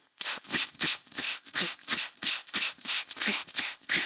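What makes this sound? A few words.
spray bottle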